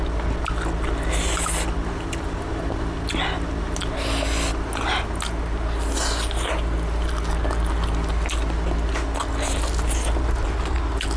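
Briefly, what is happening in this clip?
Close-miked eating: a person chewing and biting into a gravy-soaked chicken leg piece with rice. Many small sharp mouth clicks and a few louder wet bites sit over a steady low hum.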